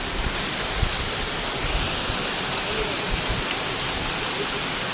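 Mountain stream rushing over rocks and spilling down a small cascade into a pool: a steady, even rush of water, with uneven low rumbling underneath.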